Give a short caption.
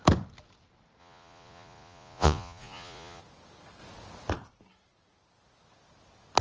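Axe chopping into an old weathered timber beam.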